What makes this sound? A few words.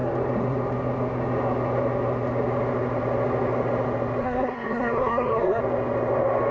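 radio static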